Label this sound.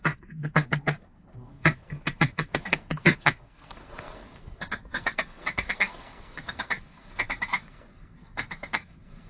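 duck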